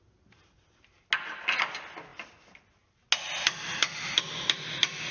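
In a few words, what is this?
hammer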